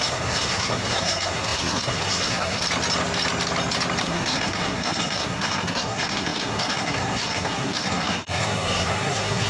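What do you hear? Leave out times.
Well-drilling rig running steadily under load.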